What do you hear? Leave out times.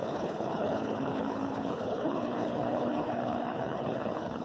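Motorcycle engine running under way, its pitch climbing slowly and falling back several times as the throttle and gears change.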